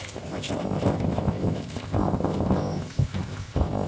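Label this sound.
wind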